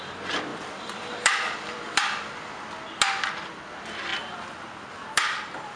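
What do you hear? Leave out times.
A steel plate clinking against a large metal biryani pot as rice is scooped out.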